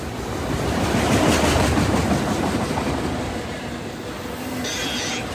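CN freight train of autorack cars rolling past close by, its steel wheels rumbling and clicking over the rail joints, loudest about one and a half seconds in.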